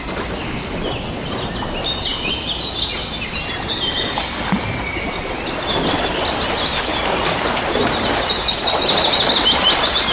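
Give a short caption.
Outdoor ambience of small songbirds chirping over a steady background hiss.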